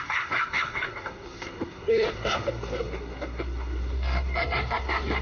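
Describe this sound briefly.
People laughing in quick, high-pitched giggling bursts, with a low steady rumble under the later part.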